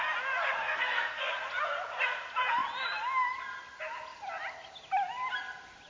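A pack of beagles baying on a rabbit's trail, far off, with many overlapping voices. The chorus thins and fades away over the last few seconds as the hounds run on.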